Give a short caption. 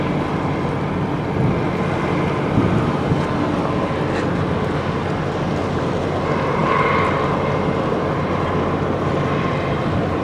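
Steady wind and sea noise with the faint hum of a large container ship under way.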